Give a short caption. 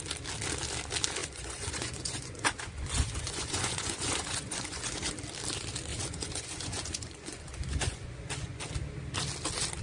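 Clear plastic doll packaging crinkling and rustling in the hands, in many short irregular crackles.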